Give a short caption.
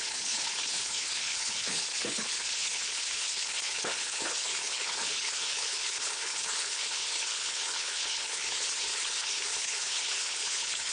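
Thin strips of beef searing in hot clarified butter in a cast-iron Dutch oven.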